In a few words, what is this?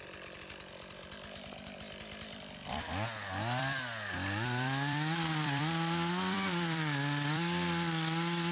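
chainsaw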